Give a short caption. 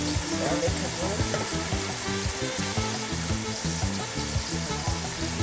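Chopped onions and green onions sizzling in hot corn oil in a stainless steel pot while a wooden spoon stirs them. There are a few sharp knocks.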